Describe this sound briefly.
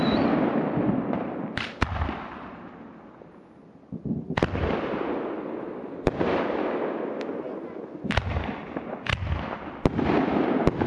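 Firework cake (compact) firing a rapid series of aerial shots.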